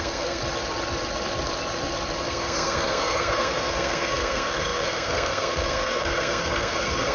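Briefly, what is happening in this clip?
LG top-loading washing machine with a direct-drive motor running, water churning and swishing in the drum over a steady mechanical hum.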